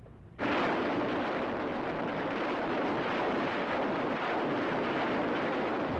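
Multiple rocket launcher firing a salvo: a continuous rushing roar that starts suddenly about half a second in and cuts off abruptly near the end.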